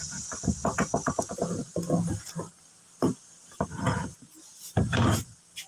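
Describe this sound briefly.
Knocks and clicks from the parts of a disassembled Makita 9527NB angle grinder, its motor housing and bearing end plate, being handled on a wooden table.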